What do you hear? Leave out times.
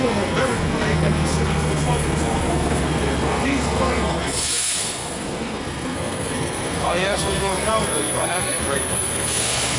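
City transit buses running at the curb, with a low engine hum and several short, sharp hisses of air brakes releasing.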